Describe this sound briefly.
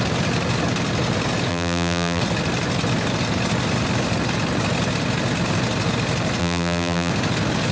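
Small engine running steadily, driving a Meadows stone grinder as it mills corn, the engine's run mixed with the hiss and rattle of the mill.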